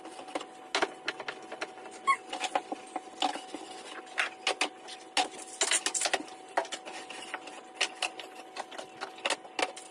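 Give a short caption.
Kitchen items being handled and set down on a countertop during cleaning: scattered clicks, knocks and rubbing.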